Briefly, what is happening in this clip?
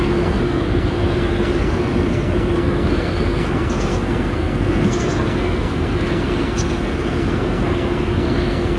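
A steady mechanical hum holding one constant pitch over an even rushing background noise, with a few faint short chirps now and then.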